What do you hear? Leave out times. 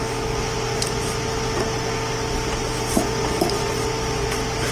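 Hands handling ribbon cables and plastic wire-harness connectors inside an opened ventilator case.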